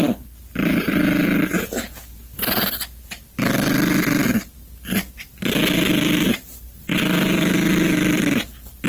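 Yorkshire terrier puppy play-growling while tugging at a plush toy: a string of low growls, each up to about a second and a half long, broken by short pauses.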